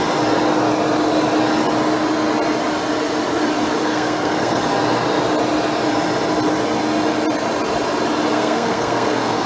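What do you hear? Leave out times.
Hoover Turbopower 4000 upright vacuum running steadily over carpet. Its 7-amp motor drives a retrofit 20-blade fan impeller and a soft-nylon CWP brush roll, giving an even rush of air with a steady hum underneath.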